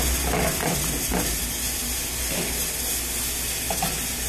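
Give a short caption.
A plastic ladle stirring and scraping chunks of vegetables in an aluminium pot over a steady low cooking hiss.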